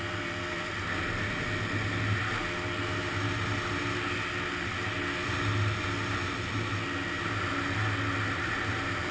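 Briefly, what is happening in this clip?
Honda ATC 250R three-wheeler's two-stroke single-cylinder engine running at a fairly steady pace while being ridden.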